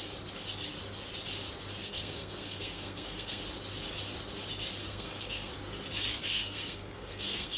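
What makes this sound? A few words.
knife sharpening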